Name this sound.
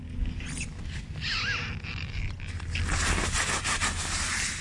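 ice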